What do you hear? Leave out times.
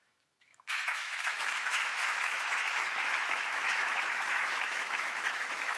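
Audience applauding.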